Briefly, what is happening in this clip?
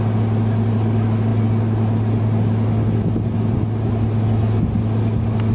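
Craftsman 36cc two-stroke chainsaw engine on a friction-drive bike running steadily at idle, with a constant hum.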